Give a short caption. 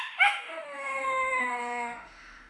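A puppy yelping and howling: three quick yelps, a long howl that sags slightly in pitch.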